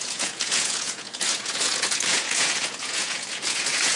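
Unboxing packaging crinkling and rustling as it is handled, in irregular crackles, the loudest a little over two seconds in.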